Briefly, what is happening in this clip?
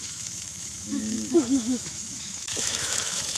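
Chicken eggs and yolks sizzling on a hot stone over a wood fire: a steady high hiss with faint crackles.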